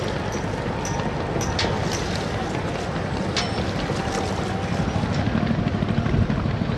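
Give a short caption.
Busy river ambience.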